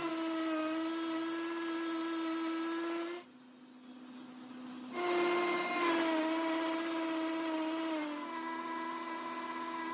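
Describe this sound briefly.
Metal lathe cutting a steel gear shaft, the tool giving off a steady, pitched ringing whine as it cuts.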